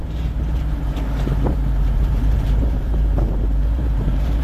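Safari truck driving along, its engine running steadily, with a few short knocks.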